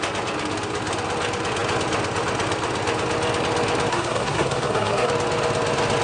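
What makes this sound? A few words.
wood chipper engine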